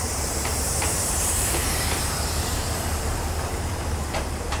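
Diesel railcar express train rolling slowly out of the platform: a steady low engine hum under a hiss that swells and fades, with two pairs of clicks as the wheels of passing cars cross a rail joint.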